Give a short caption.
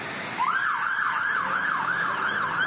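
Vehicle and traffic rumble building up.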